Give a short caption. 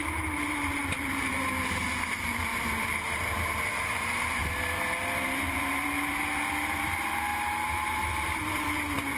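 A Legend car's Yamaha motorcycle engine, heard loud from inside the cockpit at racing speed. Its pitch climbs and falls in long repeating sweeps as the car accelerates and lifts lap after lap, over steady wind and road noise.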